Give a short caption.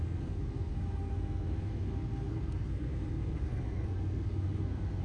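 A Boeing 777-300ER's GE90-115B turbofan engines at taxi power, heard from inside the cabin: a steady low rumble with a thin, steady whine above it.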